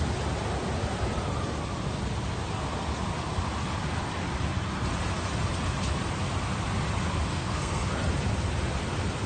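Hurricane wind and driving rain: a dense, steady rush of noise with a faint wavering whistle through it. It cuts in suddenly and fades out near the end.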